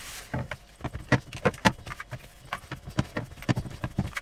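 Hands kneading and squeezing sticky bread dough in a mixing bowl: a quick, irregular string of soft squelches and taps.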